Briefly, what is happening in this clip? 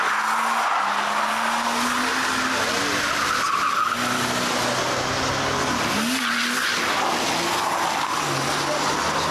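A BMW 3 Series saloon drifting round a roundabout.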